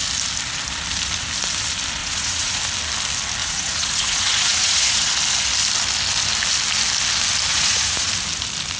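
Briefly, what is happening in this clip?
Hot oil sizzling steadily as spice-coated trigger fish fries in a shallow pan.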